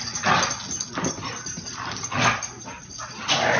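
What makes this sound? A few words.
dog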